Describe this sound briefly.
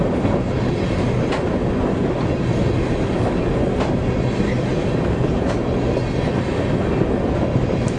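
Freight train cars rolling past at close range: a loud, steady rumble of steel wheels on rail, with scattered clicks and clatter as the wheels cross rail joints.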